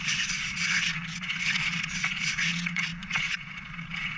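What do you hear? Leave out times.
Single-speed bicycle rolling along a trail, heard through a camera clamped to its top tube: steady tyre and frame noise with many irregular rattles and sharp knocks as the bike goes over bumps.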